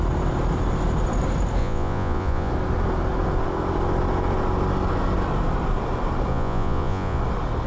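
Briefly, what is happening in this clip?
Bus diesel engine running hard at speed, with steady road and tyre rumble and an engine drone that rises and falls slowly.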